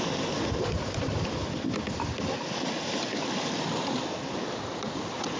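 Wind and sea washing steadily with wind buffeting the microphone, over which come several short, sharp clicks and knocks as the parts of a rope clutch are handled and fitted together; the loudest click comes near the end.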